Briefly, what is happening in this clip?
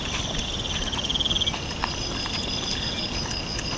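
Night insects calling.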